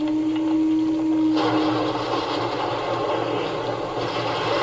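Documentary soundtrack played through a television speaker: a held low tone for about three seconds, joined a little over a second in by a steady rushing noise that carries on to the end.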